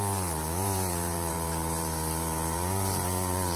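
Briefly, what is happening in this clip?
Homelite Super 2 two-stroke chainsaw running after a carburetor rebuild.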